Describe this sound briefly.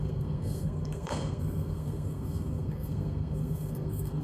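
A steady low hum, with faint scattered clicks and taps from hands and small fingers handling mashed apple on ceramic plates.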